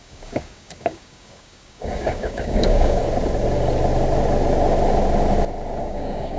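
Isuzu D-Max V-Cross 3.0-litre four-cylinder turbo diesel being started: two faint clicks, then the starter turns it over and the engine catches about two and a half seconds in at a raised idle, dropping to a lower, steady idle about five and a half seconds in.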